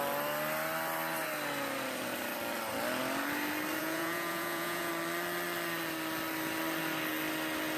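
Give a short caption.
Stihl two-stroke chainsaw running while carving wood, its engine pitch dropping and climbing back several times as the revs rise and fall.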